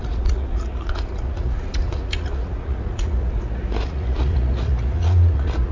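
Close-up chewing of a mouthful of lettuce salad with cherry tomatoes, with many small crisp crunches, over a steady low hum.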